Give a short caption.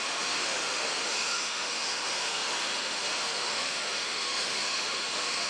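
Bosch GTS 10 XC table saw running and ripping a large plywood sheet.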